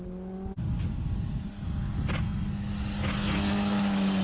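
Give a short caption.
Motorcycles passing one after another along a road bend, their engines rising and falling in pitch as each rides by and shifts gears.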